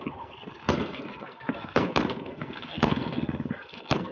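Aerial fireworks shells bursting: a string of sharp booms roughly a second apart, then near the end a dense volley of rapid crackling bursts.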